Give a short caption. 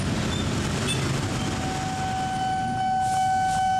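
Level-crossing warning siren sounding a loud, steady high tone.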